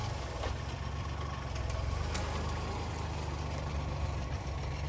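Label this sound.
tractor engine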